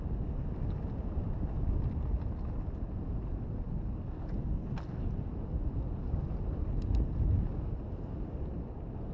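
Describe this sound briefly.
Wind buffeting an action camera's microphone while a mountain bike rolls down a dirt fire road, with steady tyre rumble and scattered clicks and knocks from the bike over bumps.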